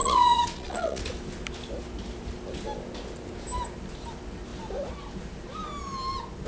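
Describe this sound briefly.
Young puppies whining and squealing.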